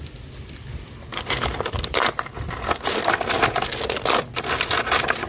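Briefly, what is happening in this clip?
Lumps of dark rock being moved by hand in a pot.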